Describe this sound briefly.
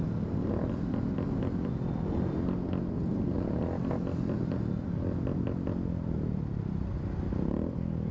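Many motorcycle engines idling and revving together in a packed group of riders.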